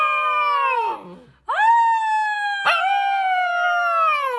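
A dog howling: long, high, wavering calls that slide down in pitch at their ends, with a short break about one and a half seconds in and a new call starting about three seconds in.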